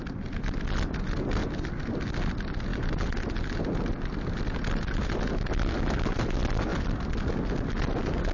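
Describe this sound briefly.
Wind rushing over the microphone of a vehicle moving down a dirt track, with scattered knocks and rattles from the rough ground.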